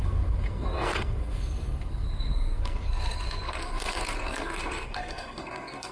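Mechanical clicking and rattling over a low rumble: one sharp click about a second in, then a busy run of small clicks and ratchet-like rattles that thins out and fades near the end.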